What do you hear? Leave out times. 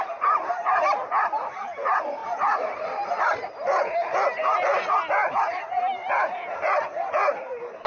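A team of harnessed sled dogs barking and yipping all at once in a constant, overlapping din, typical of sled dogs hooked up and waiting to run.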